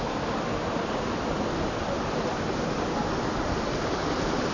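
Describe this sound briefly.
Steady rushing roar of Bambarakanda waterfall's falling water, an even, unbroken noise.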